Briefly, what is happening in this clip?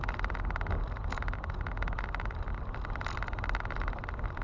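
A car driving on an unpaved gravel road, heard from inside the cabin: a steady low road rumble with frequent short clicks and ticks from the stones under the tyres.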